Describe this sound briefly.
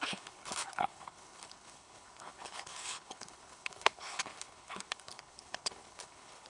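Knife slicing a slab of rind-on bacon on a wooden cutting board: a few short sawing strokes and scattered soft clicks.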